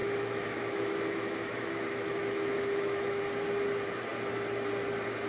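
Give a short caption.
Workhorse commercial upright vacuum cleaner running steadily as it is pushed over carpet, its motor giving a constant hum and whine while it pulls up dry soil.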